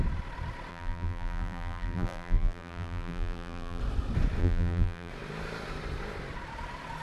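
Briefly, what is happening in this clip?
A Kawasaki Z900's inline-four engine on the move at low speed, heard from the rider's seat over a heavy, uneven low rumble while the bike crosses a rough, broken road surface.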